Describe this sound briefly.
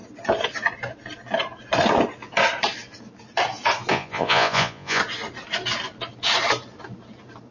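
Trading-card packaging being handled: irregular crinkling and rustling of pack wrappers and box cardboard, short crackles coming in quick succession.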